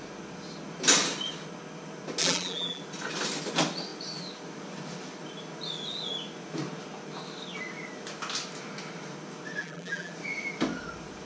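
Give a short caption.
Kitchen handling sounds at a counter.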